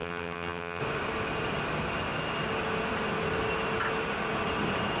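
Steady mechanical hum and rumble of a factory floor, with a faint humming tone, and a short sharp squeak about four seconds in.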